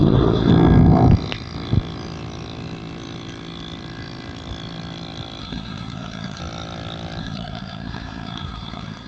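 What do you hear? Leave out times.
A goped's small 30cc grass-cutter engine revving and running under way.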